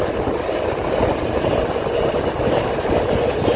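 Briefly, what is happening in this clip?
Steady rumbling noise of a bike in motion, mostly wind buffeting the microphone, unbroken and even in level.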